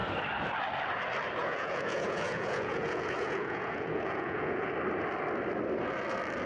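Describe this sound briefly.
Jet noise from an F/A-18 Super Hornet's twin General Electric F414 turbofans as the fighter banks overhead.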